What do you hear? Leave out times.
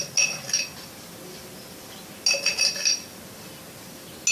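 A metal spoon clinking against a cup in four short runs of quick strikes, each ringing briefly at the same pitch, as when stirring instant coffee.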